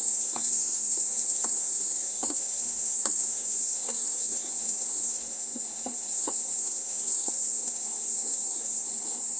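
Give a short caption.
Onions and diced tomatoes sizzling in butter in a nonstick frying pan.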